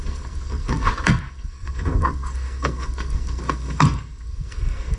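Plastic trim clips on a Ford Kuga's inner tailgate trim panel snapping loose as the panel is pulled off by hand. There are sharp clicks, the loudest about a second in and about four seconds in.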